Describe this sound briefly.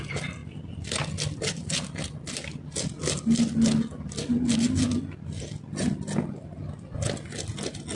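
Quick, crisp snipping and scraping as a fish is cut and cleaned by hand, in rapid runs broken by brief pauses.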